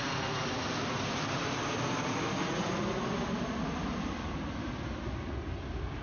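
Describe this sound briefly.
Boeing 737-200's Pratt & Whitney JT8D low-bypass turbofan engines in a loud, very close overhead pass.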